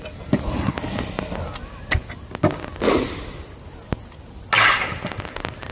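Stunt scooter riding a concrete skatepark bowl: wheels rolling on the concrete, with sharp clacks of the deck and wheels striking the surface, the loudest right at the start as it drops in and again about four and a half seconds in.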